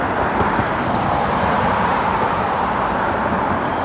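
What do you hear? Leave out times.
Road traffic.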